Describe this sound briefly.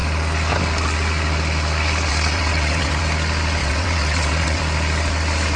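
International Harvester 5088 tractor's turbocharged six-cylinder diesel running steadily under load as it pulls a five-bottom moldboard plow through the soil.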